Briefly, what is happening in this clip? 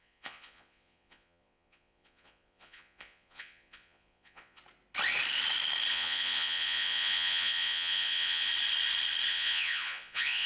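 Electric mini food chopper running in three bursts.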